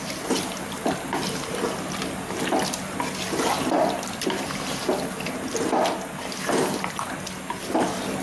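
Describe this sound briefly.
A wooden spatula stirring thick, wet chicken masala in a pressure cooker pot. Irregular wet squelching and scraping.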